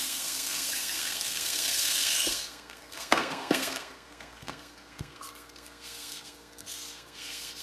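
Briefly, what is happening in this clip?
Kitchen handling sounds.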